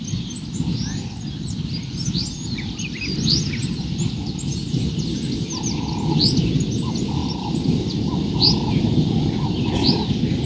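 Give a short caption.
Many small birds chirping in quick, scattered calls over a steady low rumble.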